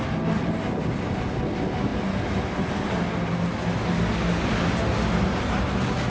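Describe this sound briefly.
A passenger train passing close by: a steady rumble and rush of wheels on the rails that keeps on without a break.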